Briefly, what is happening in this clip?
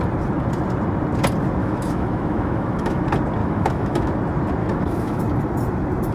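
Steady in-flight cabin noise of an Airbus A380, the even rush of airflow and engines heard from a seat.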